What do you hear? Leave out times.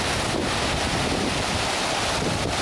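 Surf breaking and washing over a sandy beach in a steady rush, with wind buffeting the microphone.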